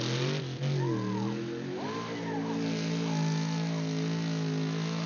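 Mud truck's engine in an old Ford pickup, revving hard as its tyres spin through a mud pit. The engine pitch dips and comes back twice in the first two seconds, then holds high and steady, over a spray hiss from the tyres.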